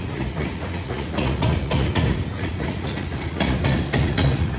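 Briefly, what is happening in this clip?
Coal train hopper cars rolling past over a steel railway bridge: steel wheels clattering over the rail joints in a steady clickety-clack over a continuous low rumble.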